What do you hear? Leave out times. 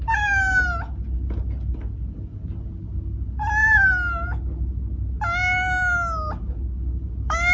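A domestic cat meowing.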